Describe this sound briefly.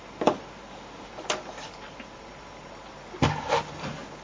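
Handling noises from the Sonos PLAY:1's circuit board and plastic frame being moved about on a desk: a scattered series of light clicks and knocks.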